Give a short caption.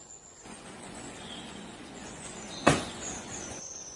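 Birds chirping in short, quick trills over quiet outdoor background noise.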